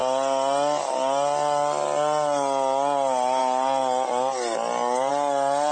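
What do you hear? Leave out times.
Two-stroke chainsaw running at high revs, its pitch wavering and dipping briefly several times.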